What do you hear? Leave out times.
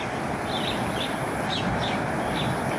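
Birds chirping with scattered short calls over a steady outdoor rush of noise, with a thin, high steady tone above.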